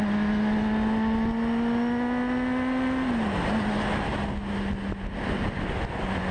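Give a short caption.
Kawasaki ZX-6R 636's inline-four engine under way, with wind rushing over the microphone.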